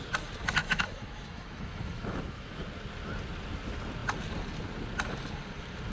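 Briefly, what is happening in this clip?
Steady wind buffeting a bike-mounted camera's microphone over the low rumble of bicycle tyres on asphalt.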